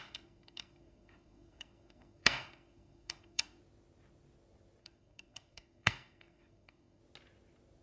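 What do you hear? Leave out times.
Small magnetic balls clicking and snapping together as strips and grids of them are split apart and set down on a hard table.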